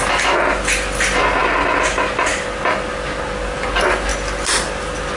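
Light handling clicks and rustles of a plastic Mod Podge bottle and a paintbrush, with a sharp snap about four and a half seconds in as the bottle's flip-top cap is opened.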